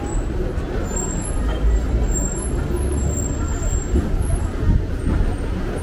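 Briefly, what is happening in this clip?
City street traffic: motor vehicle engines running and passing in a continuous low rumble, with faint thin high tones above.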